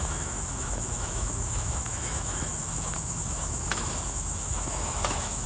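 A steady high-pitched insect chorus over a low rumble, with a couple of faint ticks about three and a half and five seconds in.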